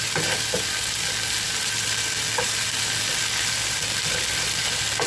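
Shrimp fry with onions and tomatoes sizzling in a nonstick frying pan as it is stirred with a spatula: a steady hiss, with a few sharper knocks and scrapes of the spatula against the pan, the loudest about five seconds in.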